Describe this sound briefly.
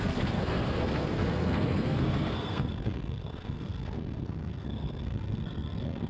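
CH-53K King Stallion heavy-lift helicopter hovering, heard from inside the cabin: steady, loud rotor and turbine noise with a few steady high whines.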